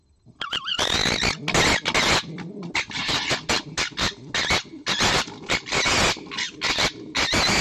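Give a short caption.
Red foxes squabbling: harsh rapid gekkering chatter mixed with high wavering squeals.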